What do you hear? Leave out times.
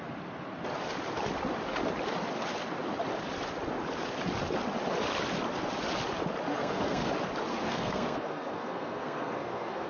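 A river rushing over a stony bed, a steady broad hiss of water.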